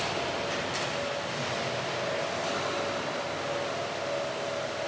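Steady rushing noise with a faint hum, with a couple of light clicks about a second apart near the start.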